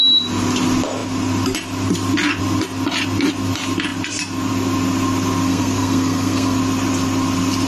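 Steel ladle scraping and clinking against a stainless steel kadai while stirring mustard seeds and dal in hot oil, a quick run of knocks in the first half that then stops. A steady hum underlies it throughout.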